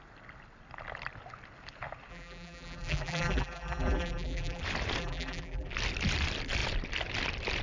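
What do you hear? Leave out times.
Surf whitewater washing around a GoPro at water level.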